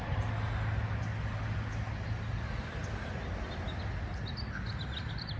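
Outdoor ambience with a steady low rumble, and a small bird chirping in quick, high-pitched notes from about four seconds in.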